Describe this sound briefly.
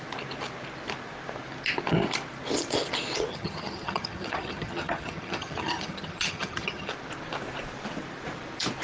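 Close-miked chewing of a mouthful of rib meat from kimchi stew: wet mouth clicks and smacks scattered irregularly.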